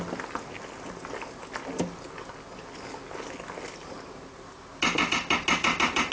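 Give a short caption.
A utensil stirring cooked pasta in a stainless-steel Instant Pot inner pot: faint, scattered scrapes and clicks.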